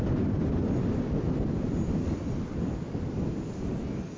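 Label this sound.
wind noise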